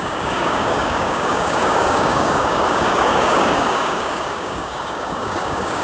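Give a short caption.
Gentle surf: small waves breaking and washing up a sandy beach.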